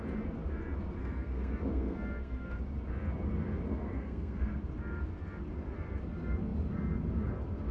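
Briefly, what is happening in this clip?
A steady low rumble with a broad noisy haze over it and faint short higher tones that come and go.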